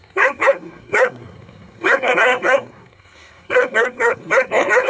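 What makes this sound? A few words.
dog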